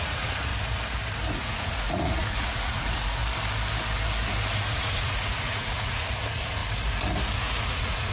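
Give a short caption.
Egg noodles and lobster tails sizzling as they are stir-fried in a wok, with a steady frying hiss and a few light knocks of the utensils against the pan as the food is tossed.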